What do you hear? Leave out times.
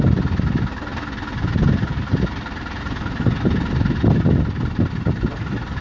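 Pick-and-carry mobile crane's diesel engine idling steadily while holding a load, with uneven low rumbling swells over the hum.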